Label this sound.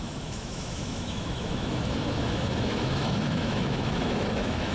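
jet airliner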